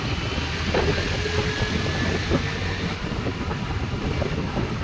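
Steady road and wind noise from a scooter moving through traffic, with a low rumble and no clear engine rhythm.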